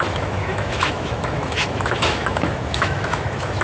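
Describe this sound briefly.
Table tennis balls clicking off bats and tables in scattered, irregular taps over a steady outdoor background.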